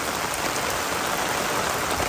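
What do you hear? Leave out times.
Steady rain falling on the ground and surrounding surfaces, a dense even hiss, with a few brief low thumps.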